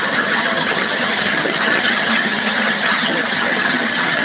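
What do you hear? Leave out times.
Koi pond waterfall: water pouring steadily over a ledge and splashing into the pond.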